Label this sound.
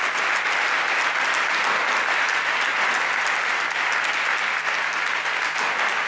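applause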